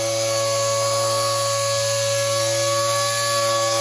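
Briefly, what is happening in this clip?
Air-powered random orbital sander running steadily with a whine while wet sanding the clear coat of a painted car panel with a 3000-grit pad.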